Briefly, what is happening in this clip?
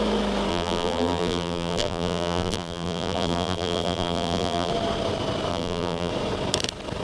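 Honda ST1300 Pan-European's V4 engine running on the move, its pitch rising and falling with the throttle, over a steady rush of wind and road noise.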